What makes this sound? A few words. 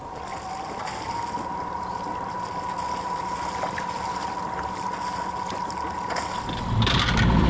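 boat engine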